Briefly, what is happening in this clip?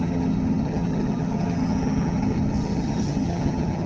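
VIA Rail passenger cars rolling past at close range: a loud, steady rumble of wheels on rail under a low hum.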